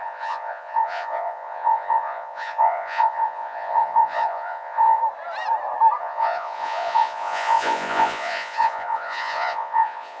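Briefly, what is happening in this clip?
A large flock of snow geese calling nonstop overhead, a dense chorus of overlapping high, short honks as the birds circle.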